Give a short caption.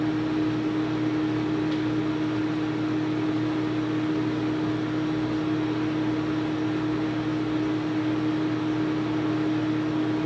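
Microwave oven running while it heats a bowl of oatmeal: a steady hum with fan noise.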